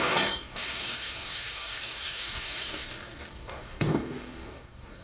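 Aerosol can of Pam cooking spray spraying into a metal cake pan: one steady hiss about two seconds long, followed about a second later by a couple of short knocks.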